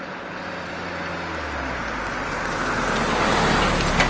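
A rushing noise with a low rumble, like a road vehicle, growing steadily louder.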